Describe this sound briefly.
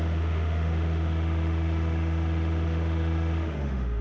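Compact loader tractor's diesel engine running steadily at raised revs.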